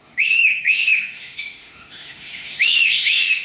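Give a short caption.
A flock of caged budgerigars chirping, in phrases of quick repeated arched chirps with short pauses between them.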